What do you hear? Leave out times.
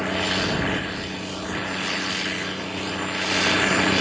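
Case IH 535 Quadtrac tractor's diesel engine running steadily under load while pulling a 40 ft Great Plains Turbo Till through the ground. The engine drone grows louder as the tractor comes closer.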